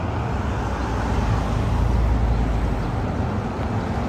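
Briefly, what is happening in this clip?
Outdoor background noise.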